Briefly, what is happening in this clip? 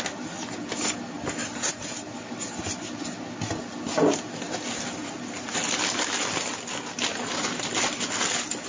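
Crumpled brown kraft packing paper rustling and crinkling as it is pulled out of a cardboard shipping box, with light taps and scrapes of cardboard and paper.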